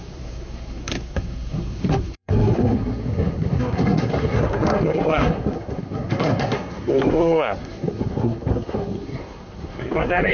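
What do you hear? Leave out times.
A vehicle driving on a dirt track, heard from inside the cab as a steady low rumble.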